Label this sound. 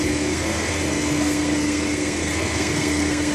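panel saw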